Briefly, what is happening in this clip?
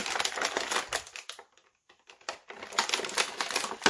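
Plastic toy packaging being torn and crinkled open by hand to free an action figure.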